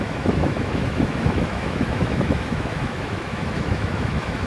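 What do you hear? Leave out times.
Steady road and traffic noise heard while moving at speed along a highway, with wind buffeting the microphone.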